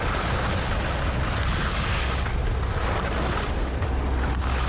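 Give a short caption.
Wind buffeting a GoPro's microphone during a downhill ski run, a heavy low rumble, with the steady hiss of skis sliding over packed snow.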